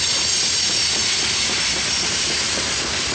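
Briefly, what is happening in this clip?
Freight wagons of a long freight train rolling past on a curve: a steady rumble and clatter of steel wheels on the rails.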